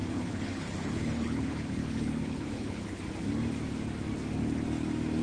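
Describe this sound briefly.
ATV engine running, its revs rising and falling unevenly, under a steady hiss of noise.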